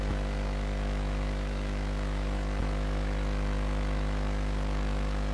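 QAV210 racing quadcopter's four brushless motors spinning at idle while it sits on the ground: a loud, steady hum.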